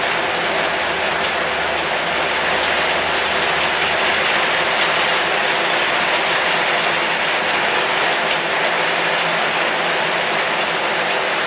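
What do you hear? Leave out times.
Heavy rain falling on a corrugated zinc (seng) roof and on the leaves of a red-shoot shrub, a dense, steady rush of noise without a break.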